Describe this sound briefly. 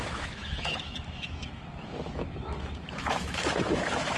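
Water splashing and sloshing around a kayak in irregular bursts, over a low steady rumble. Early on, a bird calls a quick series of about eight short descending notes.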